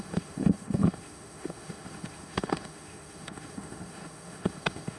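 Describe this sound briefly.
Scattered knocks and clacks as hands handle wiring and hard plastic parts on an ATV's frame.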